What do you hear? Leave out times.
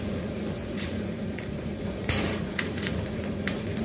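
Cow's foot crackling and popping as it is scorched over the flame of a portable gas stove to loosen its hoof and outer skin. The sharp crackles come irregularly over a steady hiss, with a low hum underneath.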